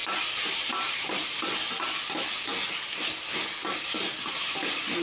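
Chopped tomatoes frying and sizzling in hot oil with onions in a stainless steel pan. A metal spoon stirs them, scraping and clinking against the pan about three times a second. The tomatoes are being sautéed down to a thick paste for a curry base.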